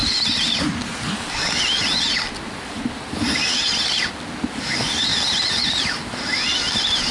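Spinning reel being cranked in about five short bursts while a hooked fish is fought on a bent rod. Each burst carries a whirring whine that rises and falls in pitch, over a low rumble of wind and handling.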